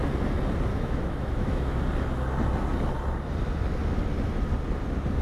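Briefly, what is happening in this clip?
BMW GS adventure motorcycle running at a steady cruise, its engine a constant low drone under the rush of wind over the microphone.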